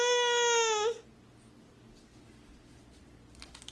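A child's voice holding one high, drawn-out note for about a second, then stopping. A few faint clicks follow near the end.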